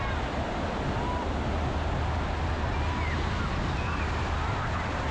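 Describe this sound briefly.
Surf washing on a beach, steady throughout, with wind buffeting the microphone in a low rumble.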